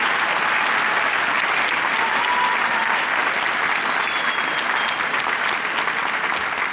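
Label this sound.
applause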